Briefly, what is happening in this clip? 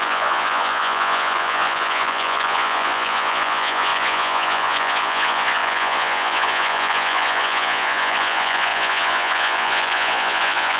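Steady rushing of splashing or running water, even and without pitch.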